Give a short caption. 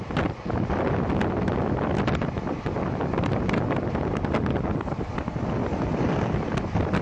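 Wind buffeting the microphone at a moving train's open window, over the steady rumble of the running train, with scattered sharp clicks throughout.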